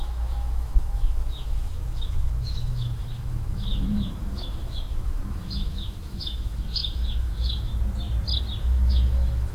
hoscheid, barn yard, swallows
At a barn yard in the centre of the village. Swallows flying under the roof of the shed. Mellow wind. Recorded in the early afternoon in spring time.
Hoscheid, Scheune, Schwalben
In einer Scheune im Ortszentrum. Schwalben fliegen unter das Dach der Hütte. Sanfter Wind. Aufgenommen am frühen Nachmittag im Frühling.
Hoscheid, basse-cour, hirondelles
Dans une basse-cour au centre du village. Des hirondelles volent sous le toit de l’étable. Un vent doux. Enregistré au printemps, en début d’après-midi.
Projekt - Klangraum Our - topographic field recordings, sound art objects and social ambiences
2 June 2011, 16:40